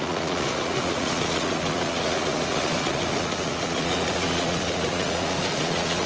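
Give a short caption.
Engine of an old New Holland Clayson M 103 combine harvester running steadily at one even speed while the machine stands still.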